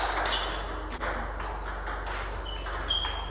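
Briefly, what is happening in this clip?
Table tennis balls clicking off paddles and tables in rallies at more than one table: a steady, irregular stream of short high pings and sharp taps over a low steady hum.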